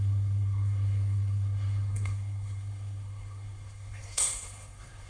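A steady low hum that fades away over the last couple of seconds, with a single sharp click about four seconds in.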